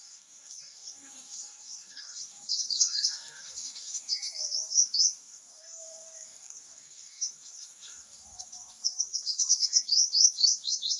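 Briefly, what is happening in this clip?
Purple sunbird singing: two bursts of rapid, high, sweeping twittering notes.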